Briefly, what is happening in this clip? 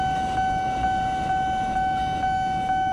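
Railway level-crossing warning alarm sounding a steady pulsing tone while an electric commuter train passes with a rising rumble of wheels on rails.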